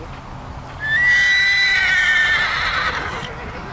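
A horse whinnying once, starting about a second in and lasting about two and a half seconds: a high call that wavers and falls in pitch as it fades.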